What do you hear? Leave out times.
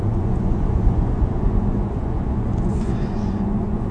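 Engine and road noise inside the cab of a 2020 Chevrolet Silverado 1500 Z71 pickup on the highway: a steady low rumble.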